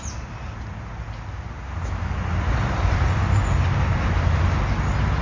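Outdoor ambience: a steady low rumble and hiss that grows louder about one and a half seconds in, with a few faint, high bird chirps near the start and near the end.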